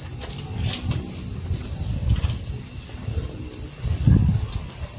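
Crickets chirping steadily in the night, a constant high-pitched trill, over low rustling and thumps from the person walking with the camera, with one louder thump about four seconds in.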